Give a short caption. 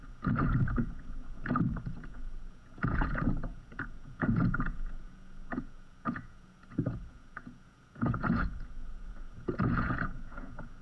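Small sea waves lapping against the hull of a floating kayak.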